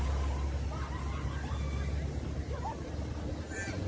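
A 4x4's engine running steadily as it drives through a flooded ford, with water spraying and sloshing around it.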